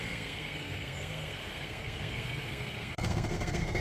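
Diesel truck engine idling with a rapid, even clatter. A little after three seconds the sound cuts abruptly to a louder, deeper run of the engine.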